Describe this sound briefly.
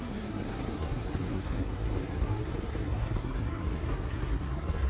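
Four-engined jet airliner climbing away overhead: a loud, steady jet roar with a heavy low rumble.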